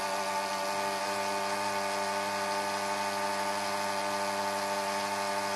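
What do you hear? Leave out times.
Automated key-cutting machine running, its high-speed cutting spindles giving a steady multi-tone whine.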